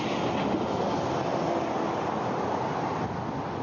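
Heavy tractor unit pulling a low-loader trailer passing close by: steady engine and tyre noise.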